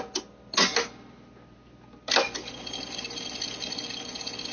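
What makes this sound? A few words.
cassette deck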